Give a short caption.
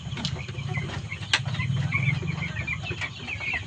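A flock of broiler chickens in their shed, chirping and peeping continuously in a dense chorus.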